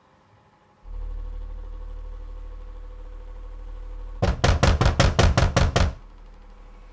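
A quick run of about eight loud, sharp knocks, roughly five a second, over a low steady hum that starts half a second in and carries on more quietly after the knocking stops.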